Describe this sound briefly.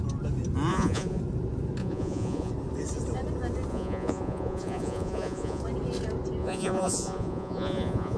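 Steady low road and engine rumble of a car driving, heard from inside the cabin, with a few snatches of quiet talk.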